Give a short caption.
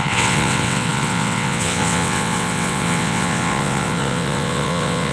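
A Yamakoyo 7 hp single-cylinder gasoline engine runs just after starting.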